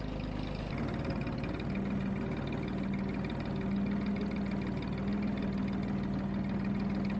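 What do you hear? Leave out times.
Farm tractor engine running steadily while pulling a ridging plough through tilled soil.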